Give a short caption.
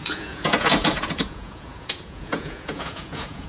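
Scattered light clicks and knocks of small parts and tools being handled while reassembling a cassette deck's mechanism.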